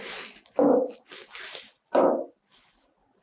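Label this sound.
voice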